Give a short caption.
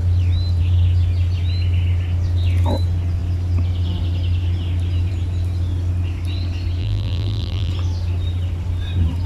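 Small birds chirping and trilling in short, scattered calls over a steady low hum.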